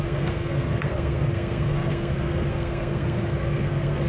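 A steady low mechanical hum, with a few light clicks of a utensil against a plastic tub as potato salad is stirred.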